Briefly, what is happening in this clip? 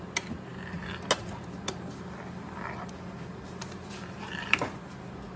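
Steady low hum of kitchen equipment, with a few sharp clicks and knocks from tools being handled on a granite counter while pizza dough is worked.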